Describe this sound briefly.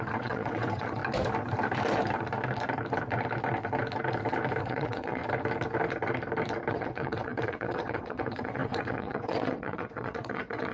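Small wooden toy figures clattering along a wooden shelf: a dense, fast rattle of clicks over a steady hum, with a few louder knocks.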